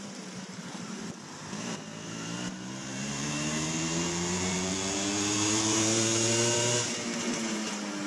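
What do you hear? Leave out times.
Small moped engine accelerating.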